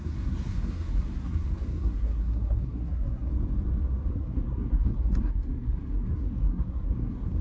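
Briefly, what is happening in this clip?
A car driving along city streets: a steady low rumble of road and engine noise.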